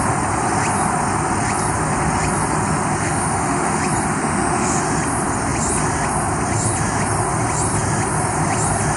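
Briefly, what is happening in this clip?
Insects, crickets among them, singing in an evening chorus.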